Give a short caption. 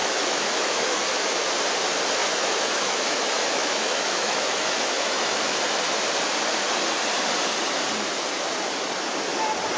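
Waterfall pouring onto rocks: a steady rush of falling water.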